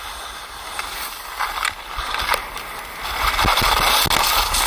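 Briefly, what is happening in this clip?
Skis sliding and scraping over the snow on a descent.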